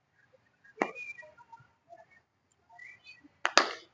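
Cricket bat striking a leather cricket ball near the end: a sharp crack with a second knock right beside it. A softer single knock about a second in.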